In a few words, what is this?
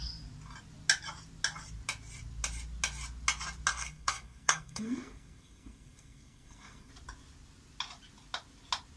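spoon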